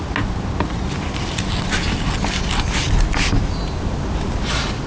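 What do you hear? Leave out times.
Slotted screws being driven with a flat screwdriver into a forge blower's metal gear-housing cover.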